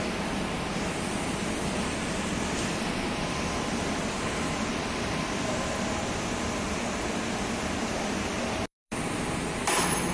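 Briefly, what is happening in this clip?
Steady loud industrial machinery din.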